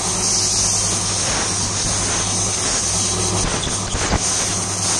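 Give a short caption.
Compressed air hissing hard out of an air blow gun pressed against a Honda City fuel pressure regulator valve, blowing it clean, over the steady hum of an electric air compressor running.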